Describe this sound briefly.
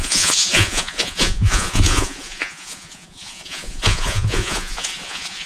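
Hands squishing and kneading glitter-filled slime.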